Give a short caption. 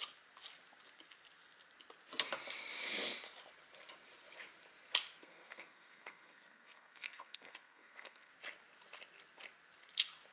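Close-up chewing and biting of a baked savoury pie, with many small wet mouth clicks.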